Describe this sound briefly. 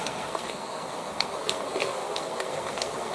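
OO gauge model locomotive, a Hornby Class 31 mechanism under a Lima Class 31 body, running with a train of nine bogie coaches: a steady whirr of motor and wheels on the track.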